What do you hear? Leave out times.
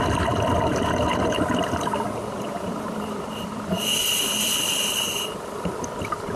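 Scuba diver breathing underwater through a demand regulator.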